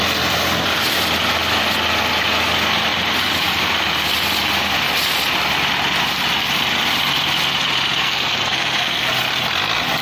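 Belarus 510 tractor's diesel engine running steadily under load as it hauls a heavily loaded sugarcane trolley. The engine note shifts slightly about halfway through.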